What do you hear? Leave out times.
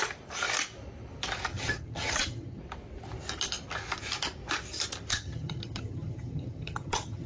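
Irregular sharp metallic clicks and clacks of a Windham Weaponry AR-15-style carbine being handled and worked.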